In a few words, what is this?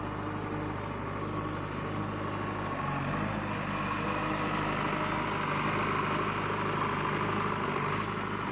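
backhoe engine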